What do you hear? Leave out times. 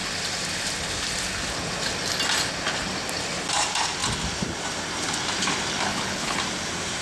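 Demolition-site machinery running steadily, with scattered clanks and knocks of rubble and metal.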